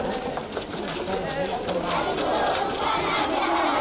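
A group of schoolchildren's voices calling and chanting together while they play a ring game, with several voices overlapping throughout.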